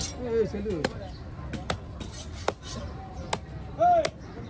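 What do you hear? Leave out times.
A heavy cleaver chopping through a large grouper on a wooden chopping block.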